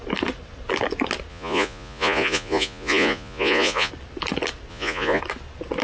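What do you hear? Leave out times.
Dry block of uncooked Nongshim Ansungtangmyun instant ramen being crushed by hand inside its sealed plastic packet. Runs of sharp crackling and crunching come in clusters, with short pauses between them.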